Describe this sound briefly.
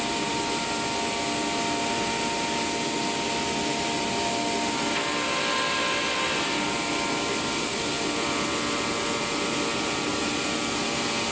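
CNC router spindle running and milling wood panel into rings: a steady machine whine of several tones over cutting noise, the tones shifting a little a few times as the cut moves.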